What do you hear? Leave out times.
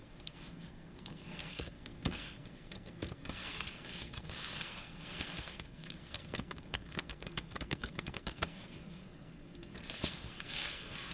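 Computer keyboard typing, keystrokes coming in irregular clusters with short pauses, over a steady low hum.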